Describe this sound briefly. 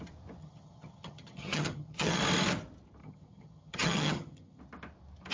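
Cordless DeWalt impact driver hammering in three short bursts, the last the longest, backing out a bolt on the VW Beetle's steering coupler (rag joint) while a wrench holds the nut.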